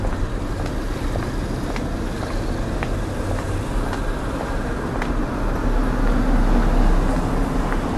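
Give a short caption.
City street traffic: a steady rumble of road vehicles.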